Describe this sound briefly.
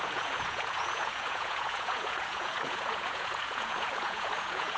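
Garden fountain splashing steadily, its jet of water falling back into the basin.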